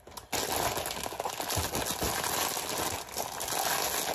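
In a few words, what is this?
packaging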